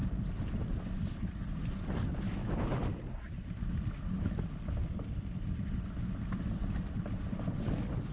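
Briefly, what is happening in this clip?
Wind buffeting the microphone in a small boat on a lake: a steady, fairly loud low rumble.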